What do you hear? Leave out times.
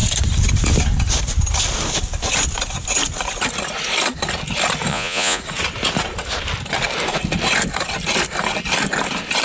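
Hand ice saw worked up and down in a drilled ice-fishing hole, its teeth rasping and chopping at the ice in rapid, repeated strokes.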